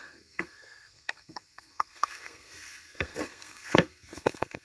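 Scattered knocks and taps of goats moving and jostling on wooden boards close by, with one sharp knock about four seconds in.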